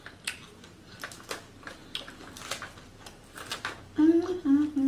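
Close-up crunchy chewing of Caesar salad with croutons, and sharp clicks of a plastic fork against a plastic bowl, coming irregularly. About four seconds in, a woman starts humming a tune that steps down in pitch, louder than the eating sounds.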